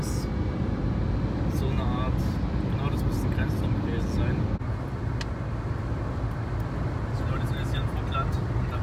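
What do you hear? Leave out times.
Steady low rumble of road and engine noise inside a car cruising on a motorway, with scattered light clicks.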